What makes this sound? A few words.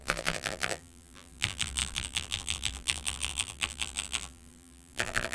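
mechanical keyboard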